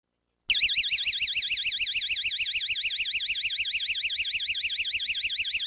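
Built-in siren of a DNI6003 'Vigia Criança' magnetic door and window alarm sounding: a loud, high-pitched, fast warble that starts abruptly about half a second in. This is the alarm it gives when a door or window it guards is opened.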